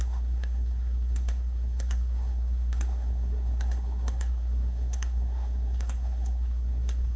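Computer mouse clicks, a dozen or so at irregular intervals and many in quick pairs, as traces are drawn in circuit layout software, over a steady low electrical hum.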